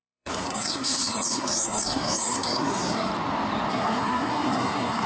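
European starlings giving a quick run of whistled calls, about half a dozen rising and falling glides in the first three seconds, over a steady hum of city traffic that carries on alone afterwards.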